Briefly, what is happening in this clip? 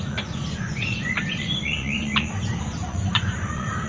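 White-breasted waterhen calling.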